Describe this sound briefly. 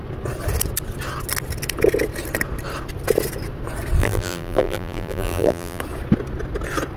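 Scattered light scrapes and small clicks of hand work in a carbon-fibre hull: a brush dabbing epoxy and laying carbon fibre around a battery tray.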